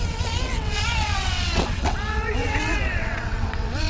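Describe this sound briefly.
Traxxas E-Revo electric RC monster truck's motors whining as it is driven, the pitch rising and falling again and again as the throttle is worked, over a steady low rumble.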